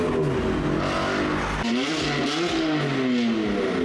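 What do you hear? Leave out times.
Sports car engine revving hard.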